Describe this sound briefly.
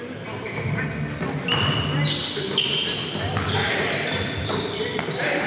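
Live basketball game in an echoing gym: the ball bouncing on the court, sneakers squeaking on the floor, and players' voices calling out.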